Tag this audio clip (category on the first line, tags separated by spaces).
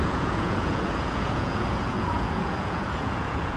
Sound effects > Vehicles
Tram city urban